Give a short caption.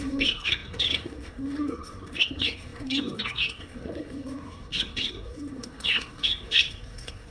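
A flock of budgerigars chirping and chattering in quick, overlapping clusters of short high calls, with some lower calls underneath.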